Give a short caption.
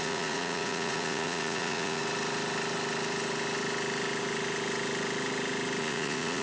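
Hatz E95 air-cooled diesel engine running with its steady diesel clatter.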